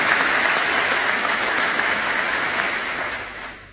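An audience of seated deputies applauding, a steady patter of many hands clapping that fades out near the end.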